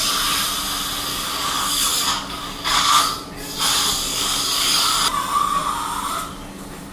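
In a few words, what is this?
medical equipment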